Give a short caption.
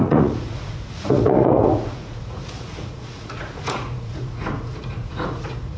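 Wooden knocks and clicks as hardwood blocks are set in place and held with a bar clamp.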